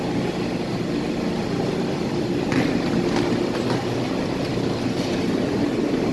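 Steady hum of the inside of an R160A New York City subway car, with a few short knocks about three and four seconds in.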